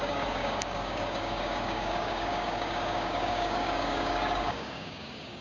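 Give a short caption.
Steady engine and road noise inside a moving vehicle, with a constant drone.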